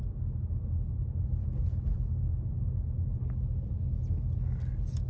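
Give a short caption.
Car driving, heard from inside the cabin: a steady low rumble of engine and road noise with a constant low hum.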